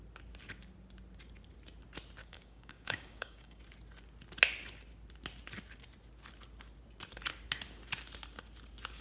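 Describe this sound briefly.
Slime being pulled from the compartments of a segmented plastic case, a run of irregular crackly clicks and sticky peeling sounds from the plastic lids and slime.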